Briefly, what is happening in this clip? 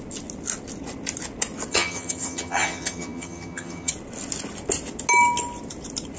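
Metal fork clinking and scraping against a ceramic noodle bowl, with close mouth sounds of eating.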